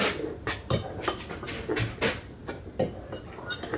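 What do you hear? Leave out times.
Pencil scratching and tapping on a sheet of paper on a hard tabletop: many short, irregular strokes and clicks.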